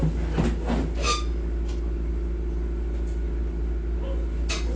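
Steady low hum from the room, with a few faint brief rustles early on and one short sharp click near the end.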